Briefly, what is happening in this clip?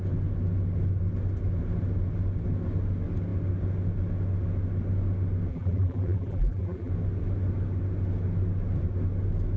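Car driving at motorway speed, heard from inside the cabin: a steady low drone of engine and tyre noise.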